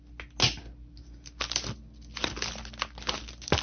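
Plastic page protectors and sticker sheets being handled and shuffled, crinkling and rustling. There is one sharp rustle about half a second in, then a busy run of crinkles from about two seconds on.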